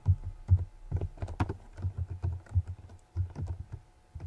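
Typing on a computer keyboard: irregular keystroke clicks, a few a second, thinning out towards the end.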